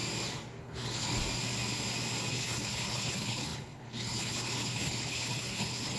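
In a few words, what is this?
electric motor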